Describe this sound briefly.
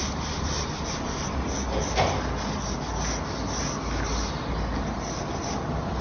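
Graphite pencil scratching across drawing paper in quick, irregular sketching strokes, faint.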